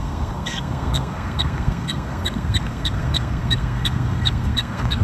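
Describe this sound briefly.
Black-tailed prairie dog barking.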